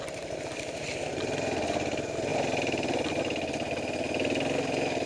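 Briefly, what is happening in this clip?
Suzuki DR350 single-cylinder four-stroke enduro engine running on a rough trail, its revs rising and falling, with a few sharp knocks.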